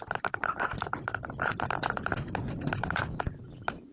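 Insulation being stripped from the ends of electrical wires with cutting pliers: a quick, irregular run of small clicks, snips and crunches.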